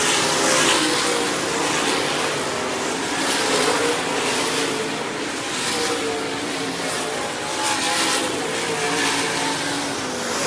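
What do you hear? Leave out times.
A field of dirt-track race cars running hard around a dirt oval, their engines at full throttle. The sound rises and fades again and again as car after car passes close by.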